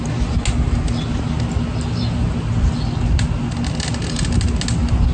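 Wind buffeting the phone's microphone as a low, uneven rumble, with a few sharp clicks and pops scattered through, most of them about three and a half to four and a half seconds in.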